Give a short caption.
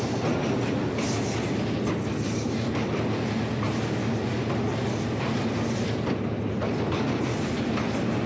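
Steady running noise heard from inside the cab of a Pakistan Railways HGMU-30R diesel-electric locomotive, with the wheels clattering over the rails of a steel truss bridge.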